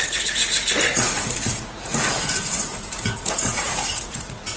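Raw chicken drumsticks being tossed by hand in a stainless steel bowl: wet meat shifting and pieces knocking against the metal in a run of irregular small clicks and rustles.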